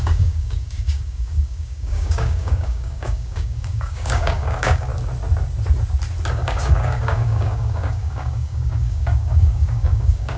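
Plastic cat track-ball toy clicking and rattling as kittens bat the ball around its circular track, with scattered knocks and scuffs of paws on the plastic, busiest a few seconds in. A steady low hum runs underneath.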